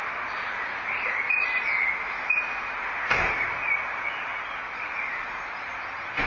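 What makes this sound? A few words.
background noise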